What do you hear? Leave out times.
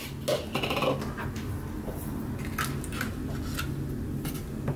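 Clicks and knocks of a spoon and kitchenware as ingredients are spooned into a glass mixing bowl and scooped from a cornflour tin.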